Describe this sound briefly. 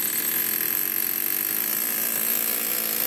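Pneumatic air hammer with a round peening bit hammering the sheet-steel firewall, denting it in to make clearance for the engine's cam angle sensor.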